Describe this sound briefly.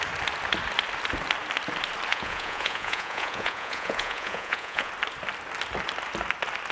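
Audience applauding.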